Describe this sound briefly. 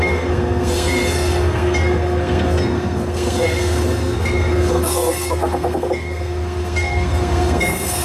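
Amtrak GE Genesis diesel locomotive sounding its horn as it runs into the station: several long blasts.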